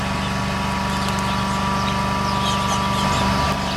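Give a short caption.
A steady low mechanical hum, like a motor running.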